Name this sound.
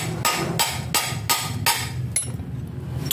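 hammer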